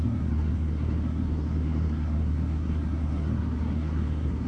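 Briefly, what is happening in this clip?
Ventrac 4500Z compact tractor's engine running steadily at low speed.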